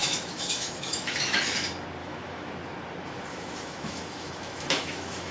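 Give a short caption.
Art supplies being handled on a tabletop, among them a plastic-wrapped canvas panel.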